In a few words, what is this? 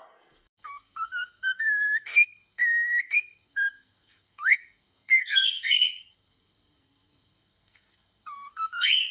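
barking, bird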